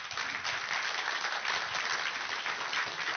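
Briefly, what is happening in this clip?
Audience applauding, many hands clapping together.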